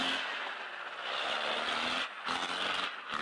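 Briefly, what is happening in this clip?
Land Rover Discovery engine revving hard in about three rising surges, with short lifts between them, as it claws up a muddy slope on spinning mud tyres.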